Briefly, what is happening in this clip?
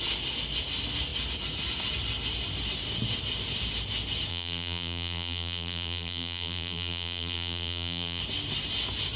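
Nigro pressure cooker with an external locking lid hissing steadily as steam escapes through its pressure valve. The continuous high hiss is the sign that the cooker is up to pressure.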